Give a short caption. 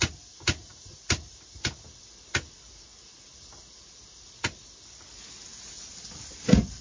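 Diced salt-cured pork belly frying in a pot.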